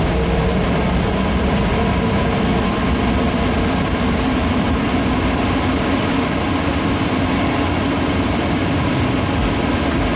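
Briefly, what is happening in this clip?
Amano inverter-driven industrial dust collector's fan motor running up to speed.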